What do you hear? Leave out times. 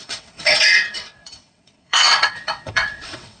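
A cup and dishes clinking as a cup is set out.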